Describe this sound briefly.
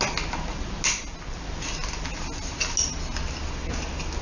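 Small sharp clicks and taps of a metal pick tool working desoldered electrolytic capacitors loose from a TV power board.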